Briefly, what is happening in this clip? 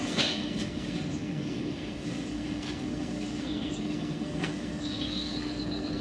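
Standing steam locomotives in a depot yard: a steady mechanical hum over a low hiss.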